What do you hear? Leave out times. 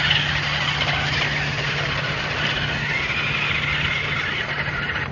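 Twin electric motors and gearbox of a toy 1:12 RC monster truck whining as it drives over rock. The whine swells louder and eases off as the throttle changes.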